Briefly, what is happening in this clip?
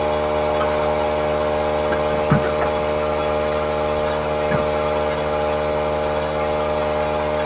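Steady electrical mains hum.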